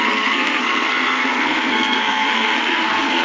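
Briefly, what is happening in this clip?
Model train running along the track, heard close up from on board: a steady whirr of the small electric motor and gearing with wheel noise, its whine sliding up and down in pitch as the speed changes.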